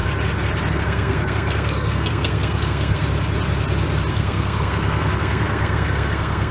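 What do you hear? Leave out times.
Engine-driven Foley Belsaw M-14 circle sawmill running steadily with its blade spinning.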